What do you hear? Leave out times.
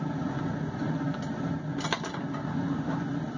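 Steel hammer blows at the vise splitting a hot steel bar for a pair of tongs.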